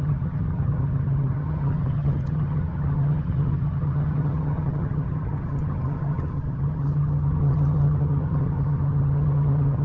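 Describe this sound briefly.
Volkswagen up! GTI's 1.0 TSI three-cylinder turbo petrol engine humming at a steady cruise, heard inside the cabin over tyre and road noise.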